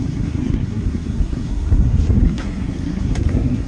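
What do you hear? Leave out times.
Motorcycle engine running at a steady pitch, with a few small clicks over it.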